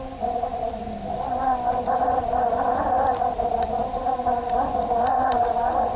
Danube Canal Vienna - Riverharp Recording
Approx. 7m of 0.5mm nylon line with 500g metal weight suspended in current from pole. Schaller Oyster piezo pick up as contact mic on small wooden plate connected to string. Recorded with Zoom H1. mono.
28 September 2012, 18:16